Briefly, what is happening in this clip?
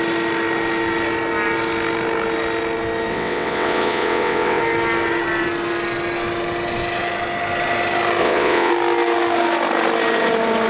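Giant-scale electric RC scale helicopter (Roban Airwolf 800-size) in flight, its motor and rotor making a steady whine.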